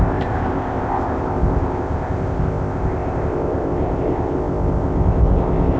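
Aircraft engine noise, a steady rumble without a clear pitch.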